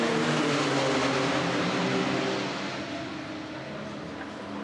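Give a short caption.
Alfa Romeo 155 V6 Ti DTM's 2.5-litre V6 racing engine revving during its warm-up, in slow swells.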